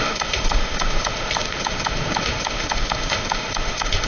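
Steady, rapid, even ticking, about four or five sharp ticks a second.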